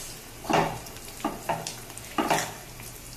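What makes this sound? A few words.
stirring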